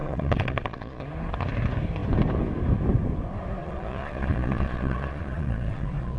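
Rally car engine revving up and down through gear changes as the car slides along a gravel stage in the distance, with a short run of sharp cracks about half a second in.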